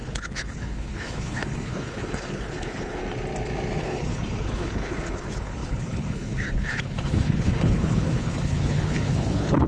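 Car driving on a wet road: steady engine and tyre noise with a low hum, and wind. A sharp knock about nine and a half seconds in, after which wind rushes louder across the microphone.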